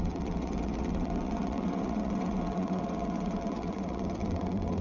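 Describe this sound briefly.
Film projector running: a steady mechanical whir over a constant low rumble, with a fast, even flutter.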